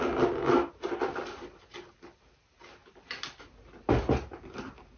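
Handling noise from heavy platform boots: rustling and a few small clicks, then a single sharp thump about four seconds in.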